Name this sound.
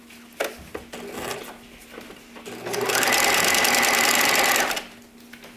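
sewing machine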